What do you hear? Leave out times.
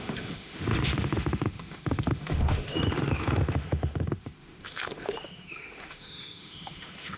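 Water splashing and sloshing in irregular bursts beside a kayak as a hooked pike is worked alongside and scooped up in a landing net, with quieter stretches between the bursts.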